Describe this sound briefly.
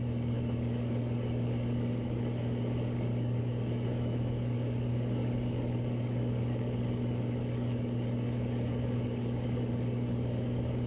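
Piston engine of a propeller-driven light aircraft running steadily in flight, heard inside the cockpit as a constant low drone.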